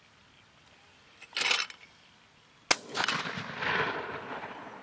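A Champion Workhorse electric clay trap throws a clay with a short burst of noise. About a second later a shotgun fires once, the loudest sound, and its report echoes and dies away over about a second and a half.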